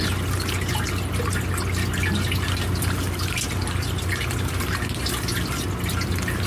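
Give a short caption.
Water from a pump-fed bird bath fountain trickling and dripping steadily into its basin, a constant patter of fine drips over a low steady hum.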